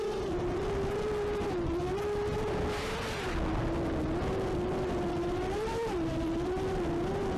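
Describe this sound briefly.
FPV quadcopter's electric motors and propellers whining loudly, the pitch rising and falling constantly with the throttle.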